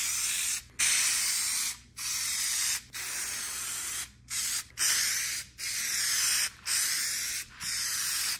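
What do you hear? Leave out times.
Aerosol can of 3M spray adhesive hissing in a series of short sprays.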